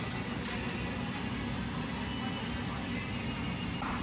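Steady low hum of kitchen machinery, with a couple of faint light taps of a knife on a plastic cutting board within the first second as boiled prawns are halved.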